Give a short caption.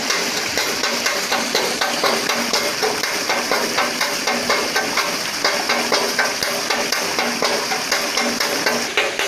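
A homemade water-wheel rat and bird scarer: water from a pipe splashes steadily onto a small paddle wheel.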